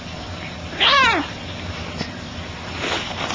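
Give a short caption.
Adult cat meowing in short cries while play-wrestling a Bengal kitten.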